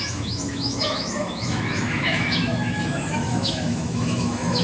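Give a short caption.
Small birds chirping in short, high, down-sliding chirps.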